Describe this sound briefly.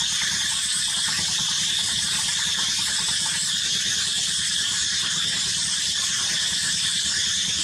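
Steady high-pitched insect chorus, its buzz swelling and fading in a slow regular wave.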